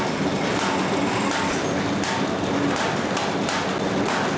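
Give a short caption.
Paper bag making machine running.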